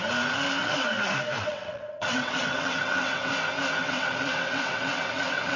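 Electric mixer-grinder running with its steel jar, pureeing boiled tomatoes. The motor whine speeds up at the start and slows within the first two seconds, breaks off briefly about two seconds in, then runs on steadily.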